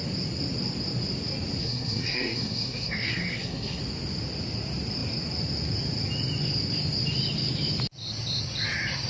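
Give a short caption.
Insects chirring in a steady, high, finely pulsing trill.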